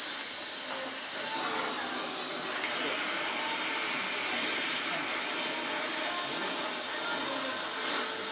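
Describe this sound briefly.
Gas brazing torch flames hissing steadily while brazing the stay bridge of a steel bicycle frame.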